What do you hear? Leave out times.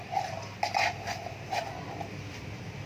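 Metal utensils clinking and scraping against a stainless steel mixing bowl and an opened can of condensed milk, as the milk is added to egg yolks and stirred in with a wire whisk.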